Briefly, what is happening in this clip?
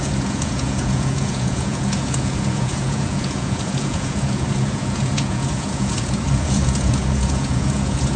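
Beef steak sizzling on the hot grate of a commercial charcoal-and-gas grill, with scattered small pops and crackles.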